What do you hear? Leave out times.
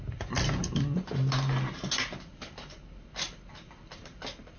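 Small makeup items clicking and clattering as they are rummaged through in search of an eyebrow pencil.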